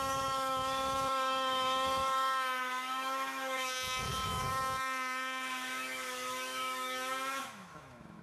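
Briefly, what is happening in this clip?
Snowmobile engines at high revs.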